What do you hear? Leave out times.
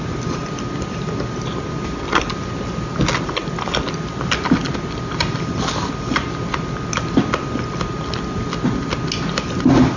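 A person chewing and biting into waffle close to the microphone, with scattered crunches and small clicks and taps of utensils or the plate.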